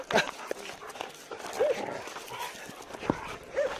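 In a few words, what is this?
dog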